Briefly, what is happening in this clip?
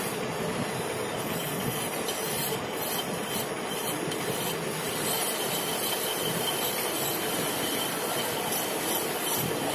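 Metal lathe running, with a steady, rough noise of steel being worked on the turning hydraulic cylinder piston.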